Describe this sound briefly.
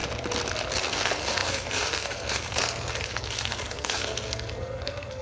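Clear plastic wrapping crinkling and crackling irregularly as the coiled earphone cable is handled and pulled out of it.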